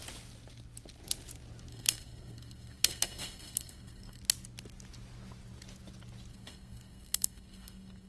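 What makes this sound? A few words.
wood fire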